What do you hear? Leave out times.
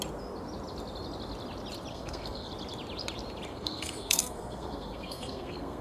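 Outdoor ambience: a steady low background hum with a small songbird singing short repeated phrases.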